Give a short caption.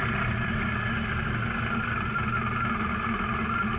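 A vehicle's engine running steadily while it drives slowly, its pitch drifting up and down with speed.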